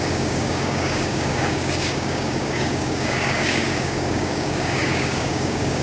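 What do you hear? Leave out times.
Steady drone of a ship's engine-room machinery running, a constant low hum with a high hiss over it, and a few faint knocks.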